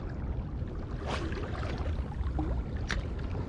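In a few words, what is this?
sea water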